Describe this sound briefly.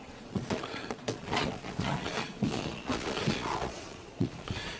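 Pink non-toxic RV antifreeze poured into a sink drain, splashing and running down to fill the drain trap, in two spells.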